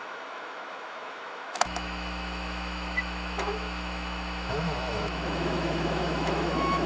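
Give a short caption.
Record player starting up.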